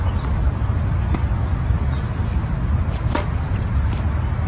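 A tennis racket striking the ball on a serve: one sharp crack a little under three and a half seconds in, over a steady low rumble.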